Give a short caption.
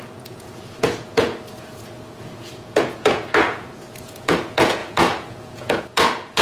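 A hammer knocking on wood: about twenty sharp knocks in uneven runs.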